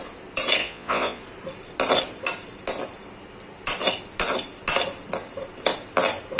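Perforated metal ladle scraping and knocking against a metal kadai while chopped coconut is dry-roasted, in quick strokes about two a second.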